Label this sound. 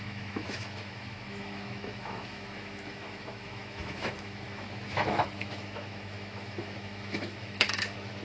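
flour container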